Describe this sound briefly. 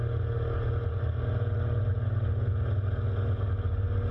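Single-engine aerobatic propeller plane's piston engine and propeller running steadily in flight, with heavy wind rush over the wing-mounted microphone.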